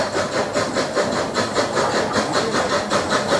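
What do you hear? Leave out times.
Two 15-inch gauge steam locomotives double-heading, a Bassett-Lowke 4-4-2 and a Guest 2-4-2, working hard with a fast, regular exhaust beat over steam hiss, getting steadily louder as they approach and pass close by.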